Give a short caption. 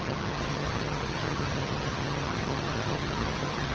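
Fast-flowing shallow stream rushing over rocks: a steady, even hiss of running white water.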